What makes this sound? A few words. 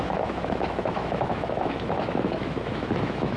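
horse hooves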